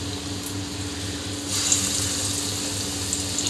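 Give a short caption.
Buckwheat-flour and spinach pakora batter deep-frying in hot ghee in an aluminium kadhai.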